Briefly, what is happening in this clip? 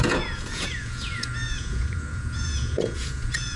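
Screwdriver and hand tools clicking and scraping on an air-conditioner condenser's contactor and panel as the contactor is unscrewed and pulled out, in irregular small knocks. Birds chirp faintly in the background.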